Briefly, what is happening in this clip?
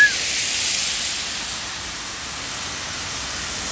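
Traffic on a wet road: tyre hiss from passing cars swells and fades several times over a steady background rumble.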